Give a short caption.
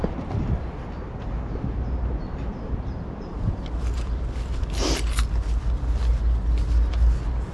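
A steel-mesh fence gate being handled.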